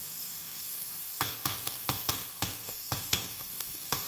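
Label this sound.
frying pan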